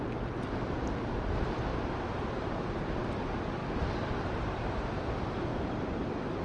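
Steady rushing noise of a fast-flowing river current, mixed with wind.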